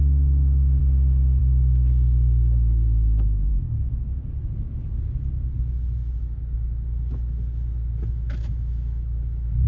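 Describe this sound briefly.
2012–2015 Honda Civic Si's 2.4-litre four-cylinder through a K-Tuned 3-inch cat-back exhaust, heard from inside the cabin while driving.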